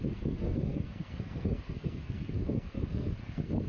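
Air buffeting the phone's microphone: a low, irregular, fluttering rumble with no voice over it.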